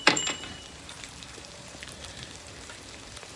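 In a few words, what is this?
rain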